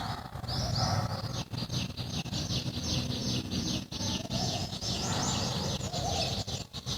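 Songbird chirping faintly in a quick run of short high notes, about five a second, for several seconds, over a low background rumble.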